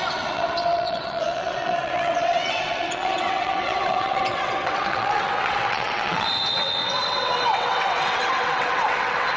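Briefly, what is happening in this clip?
A basketball dribbled on a hardwood court in a large echoing hall, with players and coaches calling out.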